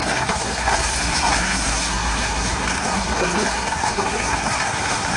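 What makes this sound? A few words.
water pouring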